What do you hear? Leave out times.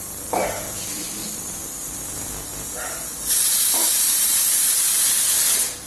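Prestige pressure cooker whistle.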